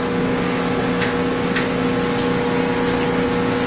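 Steady low electrical hum, with a few faint clicks of eating utensils.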